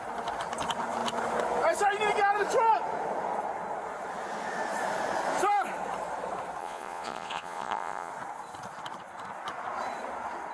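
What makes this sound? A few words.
man's voice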